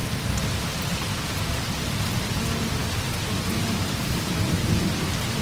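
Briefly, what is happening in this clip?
Steady rain falling while thunder rumbles low through the storm.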